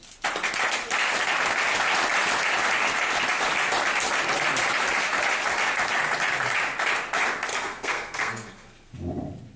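A small group applauding, starting suddenly about half a second in and dying away near the end, with voices as it fades.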